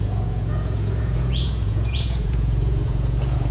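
A few high, thin bird chirps, two of them short falling notes about halfway through, over a steady low hum.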